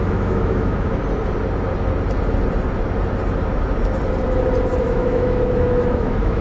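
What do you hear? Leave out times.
Volvo B7R coach's rear-mounted Volvo D7C 7-litre six-cylinder turbo diesel running under way, heard from inside the passenger cabin with road and tyre rumble.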